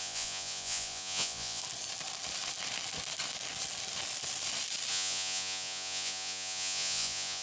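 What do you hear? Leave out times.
Meat sizzling on a wire grill over a glowing coal briquette, with frequent sharp pops and crackles.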